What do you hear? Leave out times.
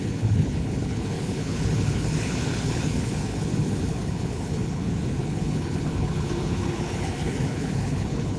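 Steady in-cabin road noise from a car driving on a wet road: low rumble with a tyre hiss on the wet surface.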